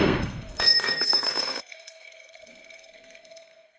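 The tail of a gunshot blast fading out, then a spent brass cartridge casing landing and clinking rapidly several times on a hard surface about a second in. Its high metallic ring dies away over the next two seconds.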